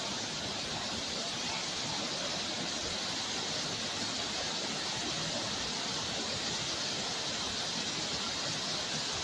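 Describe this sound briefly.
Kutralam waterfall pouring down a rock face onto a bathing area: a steady rushing of falling water that grows slightly louder.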